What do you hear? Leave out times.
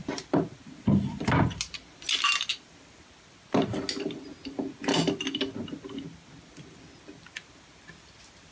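Screwdriver scraping and tapping along the edge of a knife handle's figured wooden scales as it rests on a wooden board: scattered clicks, short scrapes and light knocks.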